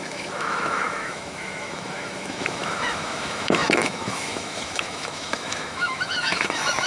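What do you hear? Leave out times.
Goose call blown in short, loud honking bursts.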